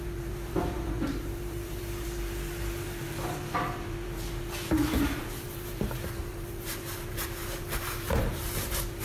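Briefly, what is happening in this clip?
A wooden spoon knocking and scraping in a large mixing bowl as flour and water are worked into pizza dough: scattered knocks, two sharper than the rest, over a steady hum.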